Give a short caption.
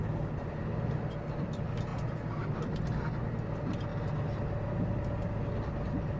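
Kenworth T880's 450 hp Cummins diesel engine running steadily under way.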